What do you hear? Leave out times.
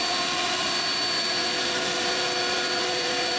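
Steady machine whir with several constant whining tones: a CNC router's spindle and dust extraction running as it cuts grid lines into an MDF spoilboard.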